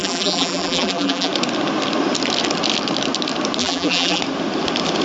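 Clear plastic packaging bag crinkling and crackling in the hands as a charger adapter is taken out of it, with many irregular small crackles.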